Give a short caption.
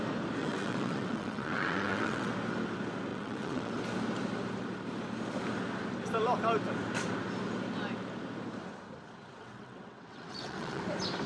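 A boat's engine running with a steady low hum while the boat motors.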